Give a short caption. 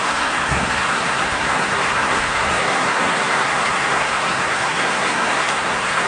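Steady rain falling, an even hiss of drops.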